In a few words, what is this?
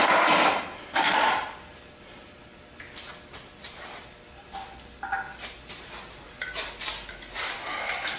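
hammering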